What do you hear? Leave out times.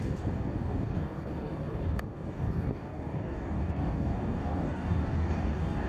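Budapest trams, including old Ganz UV cars, rolling past on the rails, with steady running noise and wheel squeal on the curved track.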